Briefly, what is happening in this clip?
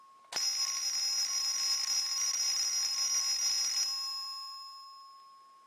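Simplex 2902-9240 electric fire-alarm bell ringing in four bursts of rapid strokes, run as a vibrating bell. Each burst dies away in a long ring.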